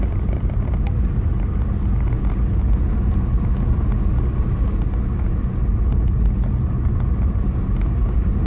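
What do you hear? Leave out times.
Steady low rumble of a car's engine and tyres, heard from inside the cabin while driving.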